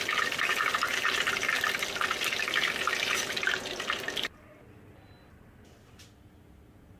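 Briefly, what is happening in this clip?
Chicken lollipops deep-frying in hot oil.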